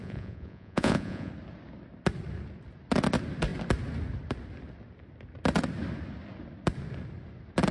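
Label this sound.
fireworks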